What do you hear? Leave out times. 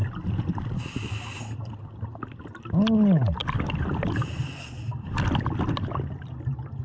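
Scuba diver breathing underwater through a regulator.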